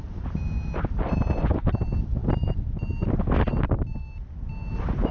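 Paragliding variometer beeping about twice a second with short high beeps, their pitch creeping slightly upward: the sound a vario makes while the glider is climbing in lift. Heavy wind rush and buffeting on the microphone underneath.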